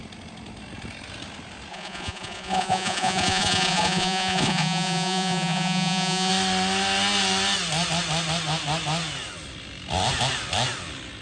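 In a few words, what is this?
chainsaw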